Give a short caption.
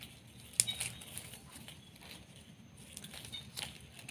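Glossy plastic ribbon crinkling and rustling as fingers fold and weave the strips, with frequent sharp crackles.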